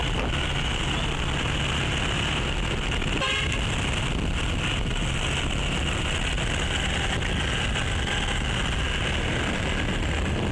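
Riding on a motorbike in street traffic: steady wind buffeting on the microphone over the running engine and road noise, with a short horn beep about three and a half seconds in.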